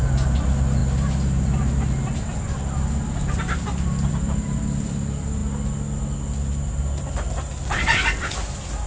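Birds calling: chickens clucking, and a brief, loud, harsh bird call near the end, over a low steady hum.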